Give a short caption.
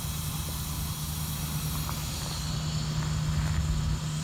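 Steady hum with hiss from an NJ Transit ALP-46 electric locomotive and its Comet coaches standing still.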